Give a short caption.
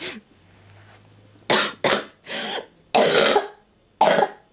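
A woman coughing, about eight short coughs in bunches.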